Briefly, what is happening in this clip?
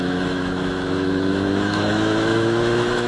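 Sportbike engine accelerating.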